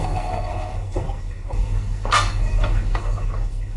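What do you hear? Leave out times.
Mini lathe running as it turns an aluminium bar: a steady motor whine with fixed tones.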